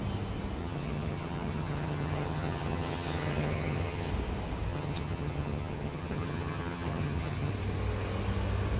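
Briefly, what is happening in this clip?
City street traffic: vehicle engines running steadily under road noise.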